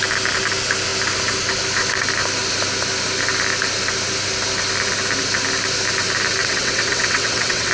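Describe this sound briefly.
Thin stream of milk poured into a steel bowl of flour, a steady fine crackling patter as the liquid soaks into the powder.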